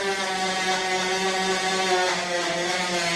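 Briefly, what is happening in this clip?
An angle grinder runs against the steel of a 1974 Nova's new quarter panel, smoothing the welds.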